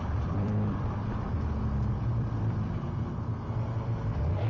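Race car engine heard from inside the cabin, running at fairly steady revs through a corner with road and wind noise. Near the end its pitch rises as the car accelerates.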